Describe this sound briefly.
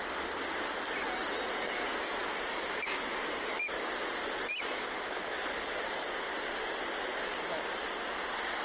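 Steady rushing of running water.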